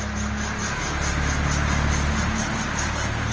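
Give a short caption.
Hacksaw cutting through a 12 V LED light's circuit board in quick, even back-and-forth strokes.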